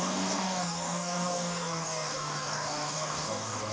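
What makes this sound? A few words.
blender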